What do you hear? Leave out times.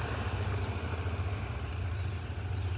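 Diesel container freight train on the nearby track: a steady, loud low rumble.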